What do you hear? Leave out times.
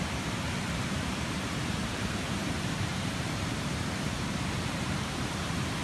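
Steady rushing of flash-flood water: a normally dry creek running as a wide, muddy torrent, mixed with heavy rain.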